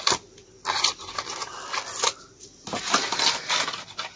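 Hands loosening a slab of coagulated rubber latex from the sides of a metal tray: irregular scraping and peeling noises with short pauses between them.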